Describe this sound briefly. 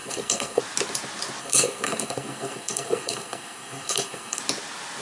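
Scattered light clicks and taps of a metal-tipped loom hook and rubber bands against the clear plastic pegs of a rubber-band loom, as bands are hooked up and over, row by row.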